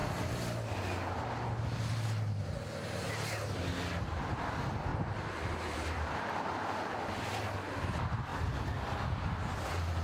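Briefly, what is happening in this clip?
Convoy motorcycles and cars driving past with a steady noisy rush.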